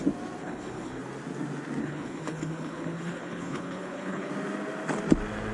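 IO Hawk Legend lite e-scooter's electric motor whining while riding, its pitch rising slowly as it gathers speed. A brief rush of noise comes at the start and a couple of clicks about four and a half seconds in.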